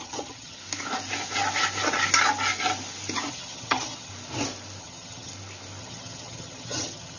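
A perforated steel spatula stirring and scraping boiled eggs through thick masala frying and sizzling in a metal kadhai, with several sharp knocks of the spatula against the pan.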